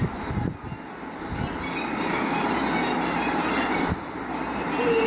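Steady rumbling background noise with a few low knocks and faint thin squeals, and a woman's voice starting just before the end.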